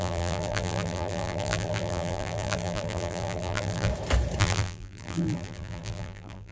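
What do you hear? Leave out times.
Hand-spun turntable carrying a wet-poured canvas, whirring with a steady hum and fast ticking as it spins, easing off slightly.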